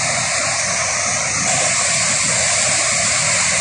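Water pouring over the steps of a weir, a steady rushing noise.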